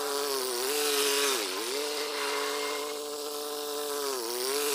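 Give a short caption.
Tractor's diesel engine running steadily as it drags a harrow and a wooden levelling plank across a ploughed field, its buzzing note dipping briefly several times as it takes load.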